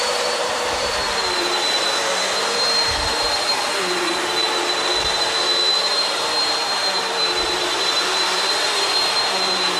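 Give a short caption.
Bissell CleanView Swivel Pet upright vacuum running continuously, a steady motor whine and hum.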